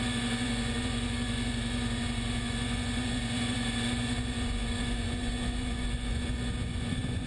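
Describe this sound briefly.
Compass 7HV electric RC helicopter's motor and rotor spooling up, heard from a camera on its landing skid.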